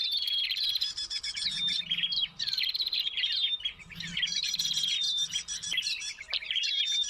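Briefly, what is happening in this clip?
Bird-lure recording of a loud, busy chorus.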